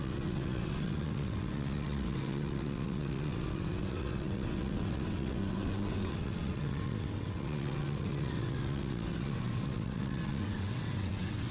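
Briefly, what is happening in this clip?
ATV engine running under way, its pitch rising and falling as the throttle is worked.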